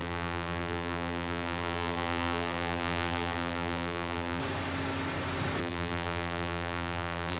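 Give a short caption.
Caterpillar 568 log loader running steadily while it swings a grapple load of logs onto a logging truck: a constant diesel hum with a thin high whine above it.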